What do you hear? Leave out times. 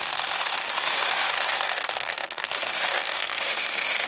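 Plastic 0.20 g airsoft BBs poured from a bag into a high-capacity magazine: a steady stream of many tiny clicks rattling together.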